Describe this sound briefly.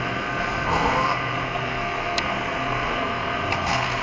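Steady mechanical hum.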